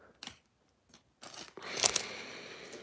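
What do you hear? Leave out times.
Foil Panini Prizm trading-card pack being crinkled and torn open by hand.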